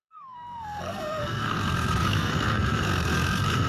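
Farm tractor engine running hard with its wheels in deep mud, fading in and then holding steady. A short wavering, falling wail comes near the start.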